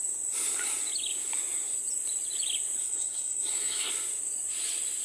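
Steady high-pitched drone of insects in tropical forest undergrowth, with short chirps repeating about once a second.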